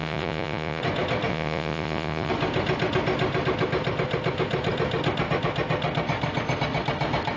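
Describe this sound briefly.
Hydraulic rock breaker on a Caterpillar 320B excavator hammering limestone in rapid, steady blows, with the excavator's diesel engine running underneath.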